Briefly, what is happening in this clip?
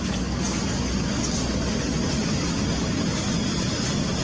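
Steady low background rumble, with faint short high chirps or ticks now and then.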